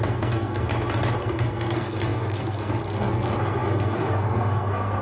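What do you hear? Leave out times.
Electric meat grinder's motor running with a steady low hum, with irregular clicking and rattling as it grinds small hard candy balls.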